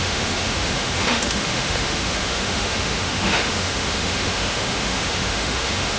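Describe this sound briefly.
Marinated chicken pieces laid one by one on a hot grill grate over wood coals, each giving a brief sizzle, four in all.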